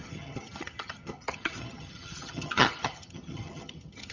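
Hands working seasoning into raw chicken in a disposable aluminium foil pan: soft wet handling with scattered small clicks and rustles, and one louder crinkle about three seconds in.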